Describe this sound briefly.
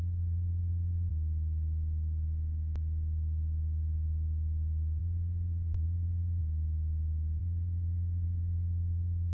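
CAP-10 aerobatic trainer's four-cylinder piston engine and propeller droning steadily in flight, heard from inside the cockpit as a deep, even hum with no change in power.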